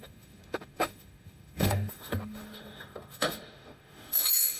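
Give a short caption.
Scattered metallic clicks and knocks of a spanner wrench working the threaded spring collar on a coilover.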